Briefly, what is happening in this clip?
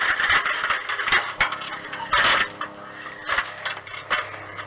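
A ladder rattling and knocking as a wrestler climbs and grabs at it, with a run of sharp knocks and clatters.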